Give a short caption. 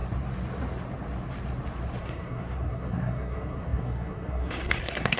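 Scissors snipping through plastic stretch wrap on a parcel, the wrap crackling.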